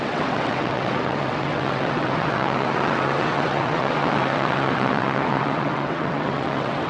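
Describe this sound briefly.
Sea water washing against the shore.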